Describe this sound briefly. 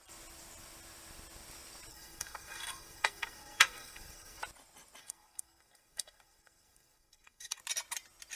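Metal clicks and clinks from a small two-stroke pocket bike engine and its roller chain being handled and set onto a steel mounting plate.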